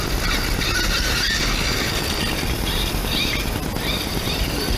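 Electric motor of a radio-controlled off-road car whining faintly, its pitch rising and falling as it speeds up and slows, over a low rumble of wind on the microphone.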